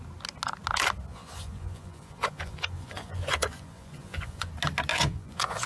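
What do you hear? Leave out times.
Plastic clicks and knocks of a compact cassette being handled and lifted out of the open deck of a Sony TCS-300 cassette recorder.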